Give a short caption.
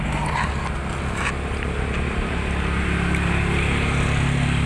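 A motor vehicle engine running steadily at low speed.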